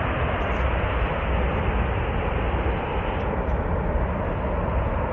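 Fire from a ruptured high-pressure natural gas pipeline: the burning gas jet gives a steady rushing roar with a low rumble underneath, its upper part dulling slightly about three and a half seconds in.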